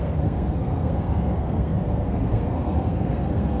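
Steady low drone inside the cab of a 2023 Honda Ridgeline at highway speed: tyre, road and engine noise from the moving truck.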